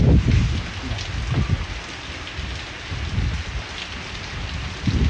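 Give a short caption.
Steady rain falling, an even hiss of drops.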